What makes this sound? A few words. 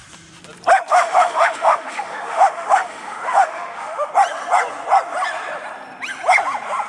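dog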